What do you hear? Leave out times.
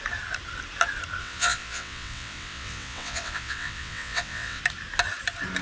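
Metal spoon clinking against a blue enamel camp mug while coffee is stirred: scattered light ticks at uneven spacing, over a faint steady hiss.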